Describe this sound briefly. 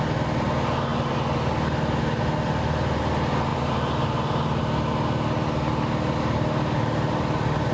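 Cessna 180's six-cylinder Continental O-470 engine and propeller running at a steady, unchanging pitch in flight, heard loud inside the cabin.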